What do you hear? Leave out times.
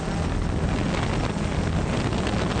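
DJI Phantom quadcopter's motors and propellers buzzing in flight, heard from on board, with heavy wind buffeting on the microphone.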